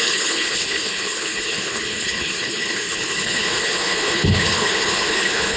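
Spice masala frying in oil in a pan, sizzling steadily, with a single dull thump about four seconds in.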